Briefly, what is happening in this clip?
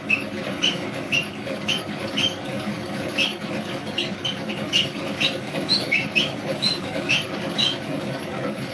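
Hand-cranked rotary egg beater turning in pancake batter.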